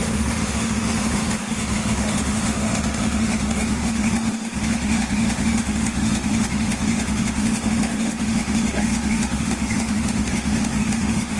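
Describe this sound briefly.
Homemade 392 cc V8 motorcycle engine idling steadily.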